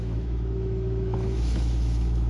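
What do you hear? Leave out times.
Compact excavator's diesel engine running steadily as its bucket digs into soil around a root.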